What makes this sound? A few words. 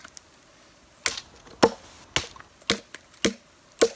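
wood chopping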